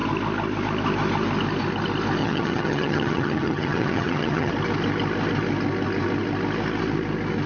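A vehicle engine idling steadily, with no revs.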